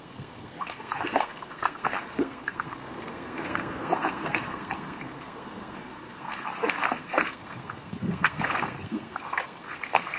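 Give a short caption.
Water splashing and sloshing as a dog wades and paws about in a shallow paddling pool.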